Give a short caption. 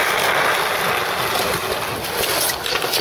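Skateboard wheels rolling over concrete, a steady rolling noise.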